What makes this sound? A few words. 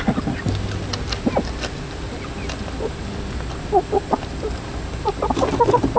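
chicken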